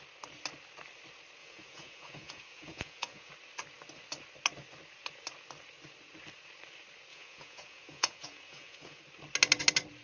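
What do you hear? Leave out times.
Pork and chicken pieces sizzling in hot oil in a wok, a steady hiss.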